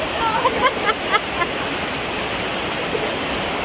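Heavy rain falling in a steady, even hiss on a flooded road.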